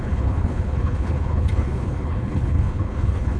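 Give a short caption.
Steady low rumble inside a parked car's cabin, with a few faint clicks.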